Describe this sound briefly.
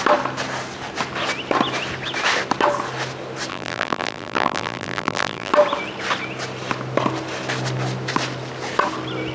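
Tennis rally on a hard court: a steady run of sharp pops from balls struck by racket strings and bouncing on the court, with scuffing shoe steps between them.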